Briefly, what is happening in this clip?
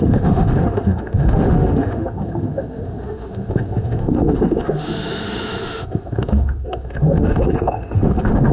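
Scuba diver breathing through a regulator underwater.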